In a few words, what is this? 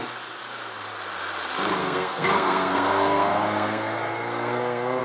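rally car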